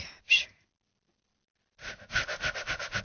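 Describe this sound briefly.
A person's quiet breaths, sighs and under-the-breath mumbling in a few short bursts, with near silence between them.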